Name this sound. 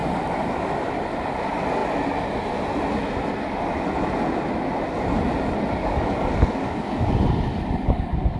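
steam train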